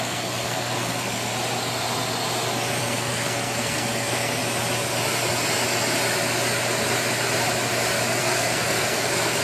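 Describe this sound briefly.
Homemade wooden air engine running on compressed air, its wooden gears turning, with a steady whirring hiss and a constant low hum underneath.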